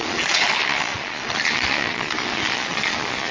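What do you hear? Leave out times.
Ice hockey skates scraping and carving on the ice, with short clacks of sticks on the puck.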